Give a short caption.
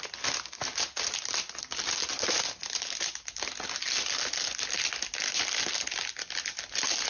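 Plastic packaging crinkling and rustling irregularly as it is handled and pushed back into place.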